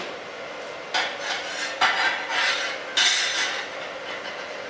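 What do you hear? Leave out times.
Steel test plates and locking pliers clinking and knocking as they are handled and set up on a metal bench, a dozen or so separate sharp clinks.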